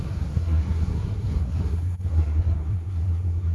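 A loud, steady low rumble with no clear pitch, continuing throughout.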